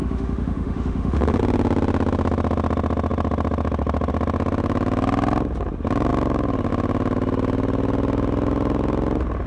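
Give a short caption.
Royal Enfield Continental GT 650's 648 cc parallel-twin engine running steady.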